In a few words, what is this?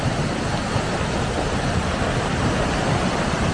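waterfall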